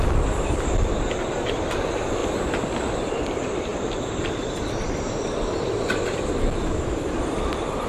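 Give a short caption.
Storm-force wind blowing hard across the marina and buffeting the microphone with a deep rumble, with a thin high whistle from the boats' rigging and a few scattered ticks and knocks.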